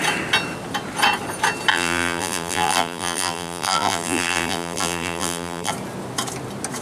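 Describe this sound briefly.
Irregular metallic clicks and clinks of hand tools working the mounting bolts of a John Deere LA145's electric PTO clutch from underneath the mower.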